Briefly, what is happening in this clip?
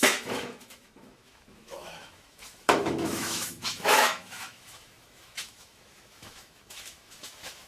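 Angle grinder cutting a sheet-metal truck fender in several bursts of varying length, with clatter from the fender being handled between cuts.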